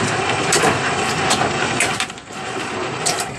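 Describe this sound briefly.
Water splashing beside a small wooden outrigger boat, with a dense run of knocks and rustles as a rope is worked over the side.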